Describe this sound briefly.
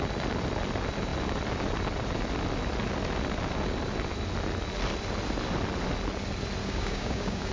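Steady whir of a quadcopter drone's motors and propellers, with wind rushing over the microphone.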